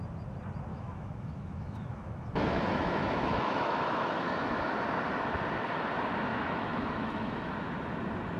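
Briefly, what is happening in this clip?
Jet engines of twin-engine airliners.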